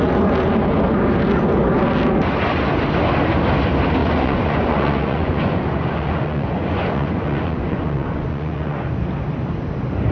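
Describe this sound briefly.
An airplane flying past overhead.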